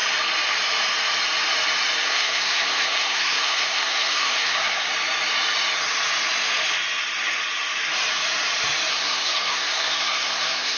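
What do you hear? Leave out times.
Pink noise test signal played through a Xiaomi Mi 10T Pro phone's speakers.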